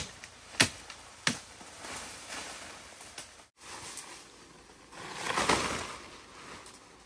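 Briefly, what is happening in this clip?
Irregular sharp cracks and chops of woody branches being cut and snapped, with bursts of leafy rustling as cut branches are pulled and piled.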